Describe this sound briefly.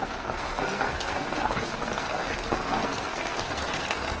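Heavy rain falling steadily, a dense even hiss made of countless individual drop hits.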